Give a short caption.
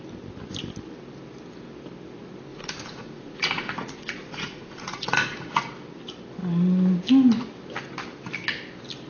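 Cooked crab-leg shells crackling and snapping as they are broken and picked apart by hand, close to the microphone.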